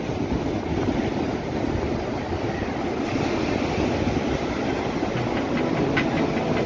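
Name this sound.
ocean waves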